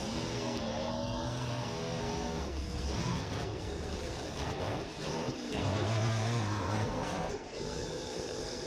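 String trimmer engine running as the line cuts grass, its speed rising and falling, with brief dips about halfway through and again near the end.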